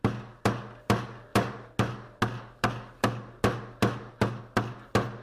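A wooden putty mallet beating a lump of glazing putty on a board to knead it: a steady rhythm of dull blows, a little over two a second, each with a short low ring.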